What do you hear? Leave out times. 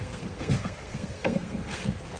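Water trickling and splashing, with many small scattered knocks and taps.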